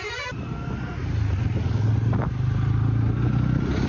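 Bajaj Pulsar N160 motorcycle engine running steadily while riding along a road, its low hum growing stronger about a second in. A vehicle horn sounds at the start and cuts off about half a second in.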